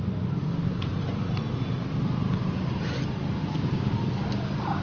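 Steady low rumble of road traffic going by.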